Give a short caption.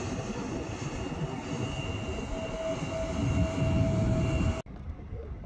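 Bombardier CRJ-900's rear-mounted turbofan engines running as the jet taxis past.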